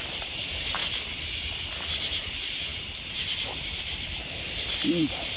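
Night insect chorus of crickets, a steady high chirring with a pulsing trill beneath it. About five seconds in comes one brief low, voice-like sound.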